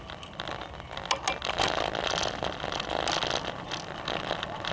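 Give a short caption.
Bicycle rolling over brick paving and cracked asphalt.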